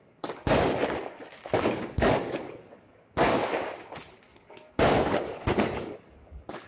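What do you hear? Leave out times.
Aerial fireworks exploding.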